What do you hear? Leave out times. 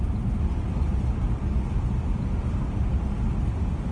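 Steady road and engine noise of a car travelling at highway speed.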